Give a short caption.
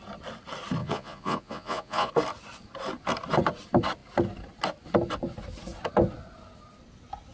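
Wood being worked by hand.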